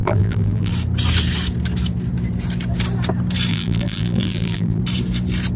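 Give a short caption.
Aerosol can of PB Blaster penetrating oil hissing in several short bursts as it is sprayed onto the carburetor's springs and throttle linkage, to free them so they move freely.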